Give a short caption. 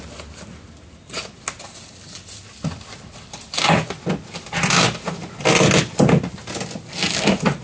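Foam water shield being peeled off a car's inner door frame: the adhesive tears and the sheet crinkles in irregular bursts.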